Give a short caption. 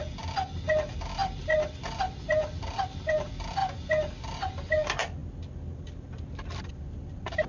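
1950s German cuckoo clock's bellows-driven whistle pipes giving a run of two-note cuckoo calls, a pause with faint ticking.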